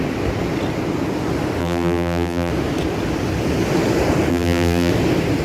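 Steady rush of wind and breaking surf, with wind buffeting the microphone; it swells a little about three and a half seconds in.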